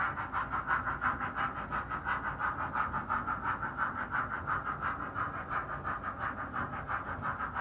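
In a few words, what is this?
model locomotive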